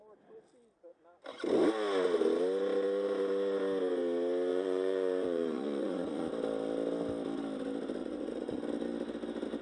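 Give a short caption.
Enduro dirt bike engine heard from the rider's helmet camera.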